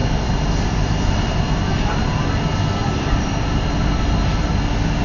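Steady low rumble and hum of a convenience store's room noise, with faint steady high whines, typical of refrigerated drinks coolers and air conditioning running.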